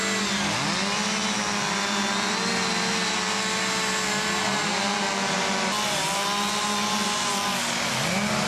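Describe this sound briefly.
Several two-stroke chainsaws running at once, their engines revving up and down in repeated swoops as they cut into wood, over a steady drone.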